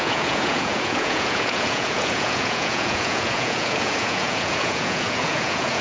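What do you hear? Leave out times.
Rocky mountain stream rushing over boulders and small cascades: a steady, even rush of water.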